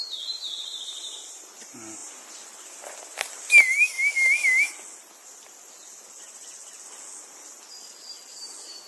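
Forest birdsong over a steady high-pitched insect drone. A loud, wavering whistled bird call comes about three and a half seconds in and lasts about a second, and thinner high whistles sound near the start and near the end.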